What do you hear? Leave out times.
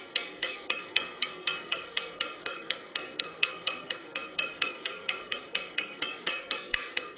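Hand hammer forging a red-hot steel knife blank on an anvil.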